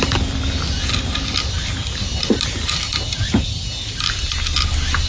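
A cat eating from its dish: faint, irregular small clicks and crunches, bunched about two and a half seconds in.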